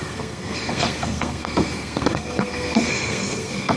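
Light, sharp clicks and taps of a new plastic door-handle trim cover being handled and seated by hand on a BMW Z3 door handle, a few scattered through the first half and a cluster of clicks around the middle.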